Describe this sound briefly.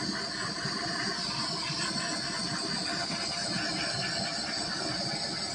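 Small handheld torch flame hissing steadily as it is played over wet poured acrylic paint to bring up cells.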